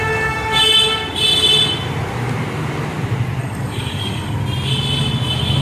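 Vehicle horns honking: a held note at the start, two sharper blasts about half a second in, and another run of high horn tones past the middle, over a low steady rumble of traffic.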